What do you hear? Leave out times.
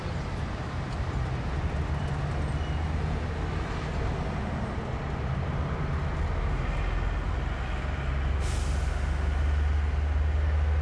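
Open-top sightseeing bus driving along a busy road: a steady low engine drone with road and traffic noise.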